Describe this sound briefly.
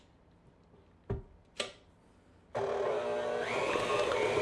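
A few light scrapes and knocks of a spatula against a stainless steel mixing bowl.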